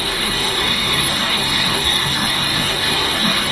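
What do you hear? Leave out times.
Steady electrical hum and hiss with a high, unchanging whine, holding level throughout with no distinct events.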